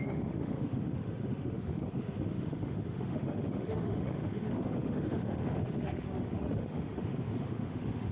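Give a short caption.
Wind buffeting the microphone on a moving motorcycle or scooter, a dense, steady rush mixed with the two-wheeler's engine and road noise.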